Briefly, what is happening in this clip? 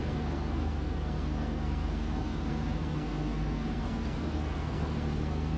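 Tour boat's engines running steadily under way, with a low hum, a steady whine and the rush of churning wake water.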